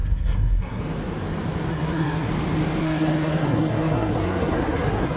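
Ford Explorer's engine running steadily under load as the 4x4 ploughs through deep snow, with a constant hiss of snow against the tyres and underbody. The sound changes abruptly about half a second in from a deep hum to a higher, noisier drone.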